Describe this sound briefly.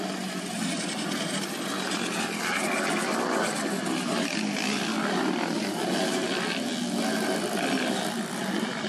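Several motocross bike engines running at once, their pitch wavering up and down as the riders rev and accelerate around the track.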